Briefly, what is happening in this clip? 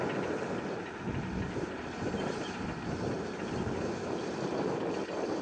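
Diesel engine of a loaded Shacman F2000 dump truck running as the truck drives and turns on loose dirt, with wind buffeting the microphone.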